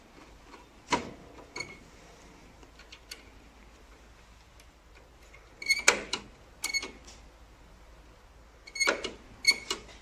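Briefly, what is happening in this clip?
Screwdriver and fingers working screws and wire connectors on the metal chassis of an Océ PlotWave 300 scanner: scattered sharp clicks and taps in small clusters, several with a brief metallic ring.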